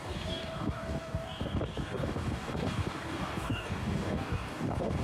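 Road and traffic noise from a moving car, with wind buffeting the microphone in irregular low thumps. A faint held tone sounds about half a second in.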